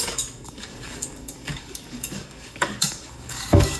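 Chopsticks clicking and knocking against a frying pan as fettuccine is pushed down into boiling water, in scattered taps, with a heavier thump near the end.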